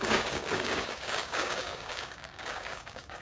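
Thin plastic packaging bag crinkling and rustling as it is handled and pulled open, in irregular rustles that thin out in the second half.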